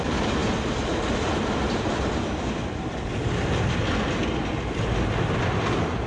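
E&F Miler Hi-Miler steel family roller coaster train running along its steel track: a steady rumble and clatter of wheels.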